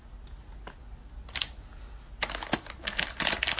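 Light clicks and taps over a low steady hum: a single click about a second in, a short rustling burst past halfway, then a quick irregular run of clicks near the end.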